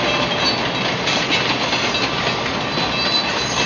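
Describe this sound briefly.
Yorkrail GP16 diesel locomotives rolling by, their wheels clicking over the rail joints under a steady rumble.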